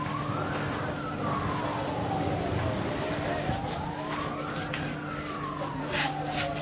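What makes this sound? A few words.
siren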